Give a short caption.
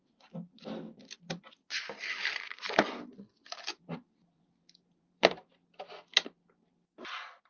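Small magnetic balls clicking together in quick, uneven runs as sheets of them are folded and joined.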